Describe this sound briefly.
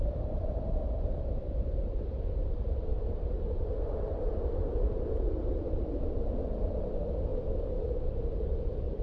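Deep, continuous rumble under a howling, wind-like tone that slowly wavers up and down in pitch.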